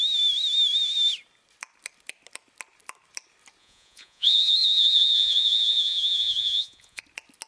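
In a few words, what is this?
whistle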